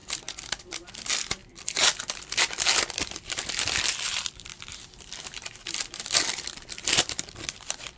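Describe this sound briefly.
Shiny foil trading-card pack wrappers crinkling in repeated irregular bursts as packs are pulled open by hand.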